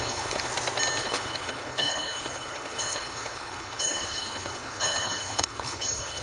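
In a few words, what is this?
car warning chime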